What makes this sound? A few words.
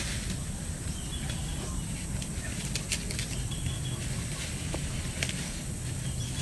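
plant snapping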